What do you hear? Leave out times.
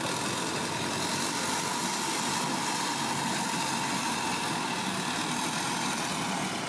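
Diesel engine of a wheel loader running under load as it works.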